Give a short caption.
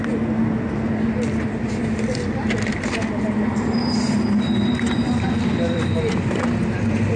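Indistinct background voices over a steady low motor hum, with a few scattered light clicks.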